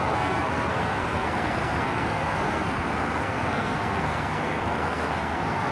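Steady traffic noise, a continuous even rush of road vehicles, with a low hum underneath.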